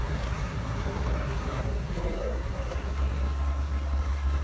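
Semi truck's diesel engine running with a steady low rumble.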